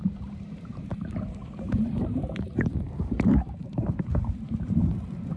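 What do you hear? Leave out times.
Muffled underwater ambience recorded over a coral reef: a low steady hum and rumble with irregular dull thuds and gurgles.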